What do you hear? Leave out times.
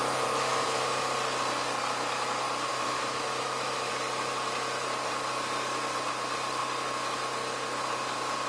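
DuroStar DS4000S portable gasoline generator running steadily: an even engine hum with a constant higher whine over it.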